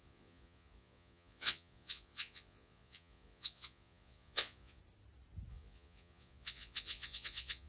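Small steel parts of a Ford flathead distributor clicking against each other as the shaft, cam and advance-weight plate are handled and fitted together by hand. The clicks are faint and scattered, with a quick run of them near the end.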